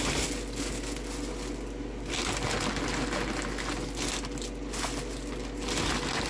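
Plastic packaging crinkling and rustling as it is handled, in irregular bursts, louder about two and a half seconds in and again near the end.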